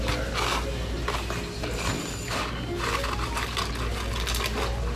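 Fast-food restaurant room background: a low steady hum under scattered clicks, light clatter and rustling.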